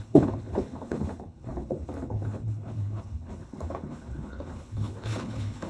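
Hand screwdriver and hands working on a plastic door trim panel: irregular scraping, rubbing and clicks of plastic, with one sharp click about half a second in.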